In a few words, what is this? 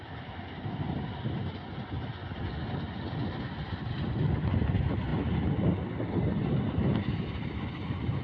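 combine harvester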